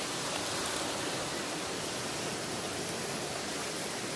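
Ocean surf breaking and washing up a sand beach: a steady, even rush of water.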